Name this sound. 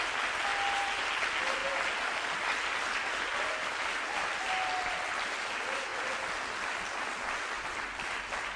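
audience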